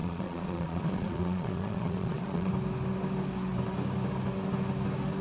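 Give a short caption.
Two-wheel hand tractor's engine running at a steady speed, belt-driving a corn thresher that shells freshly harvested corn, with a steady mechanical hum.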